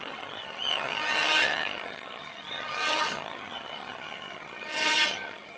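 Stadium crowd noise with fans blowing horns in held blasts, the strongest near the start and again about four and a half seconds in, and a high wavering whistle between about a half and one and a half seconds in.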